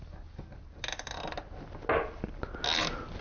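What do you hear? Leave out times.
A hand ratchet and Mortorq socket bit working at a stripped Phillips screw in wood: irregular metal clicks and scrapes, a dozen or so short ones spread through the time, as the bit grips and tries to break the screw loose.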